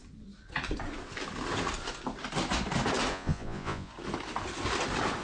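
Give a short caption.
Hockey cards being thrown around a room: an irregular run of rustles and light slaps as they scatter and land.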